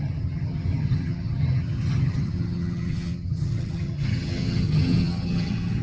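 Demolition derby cars' engines running loud and revving, their pitch rising and falling.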